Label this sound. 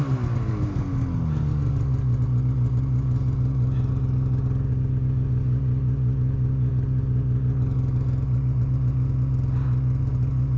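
snowmobile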